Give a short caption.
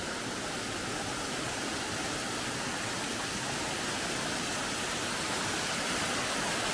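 A shallow river rushing over a low rock ledge in small cascades, a steady wash of water that grows gradually louder.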